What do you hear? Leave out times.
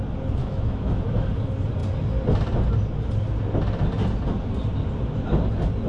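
Vityaz-M low-floor tram running along the line, heard from inside the passenger cabin: a steady low rumble of wheels on rail with scattered knocks.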